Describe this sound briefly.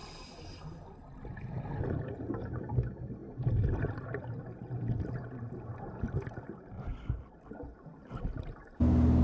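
Underwater, a scuba diver's regulator breathing and bursts of exhaled bubbles, irregular and fairly quiet.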